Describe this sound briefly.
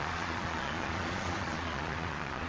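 Small songbirds giving short, very high, thin call notes now and then, over a steady background hiss and a faint low drone that slowly rises and falls.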